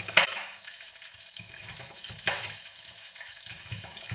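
A knife cuts through raw sweet potato onto a plastic cutting board, with sharp cuts a couple of seconds apart and softer thuds near the end. Underneath is the steady sizzle of prawns deep-frying in oil.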